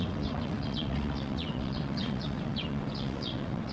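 Small birds chirping: a steady run of short, high notes that each drop in pitch, several a second, over a low steady background rumble.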